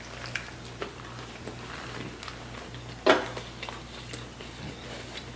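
Two people biting into and chewing crispy fried chicken sandwiches: soft, faint mouth and crunch sounds, with one louder short sound about three seconds in. A low steady hum sits underneath.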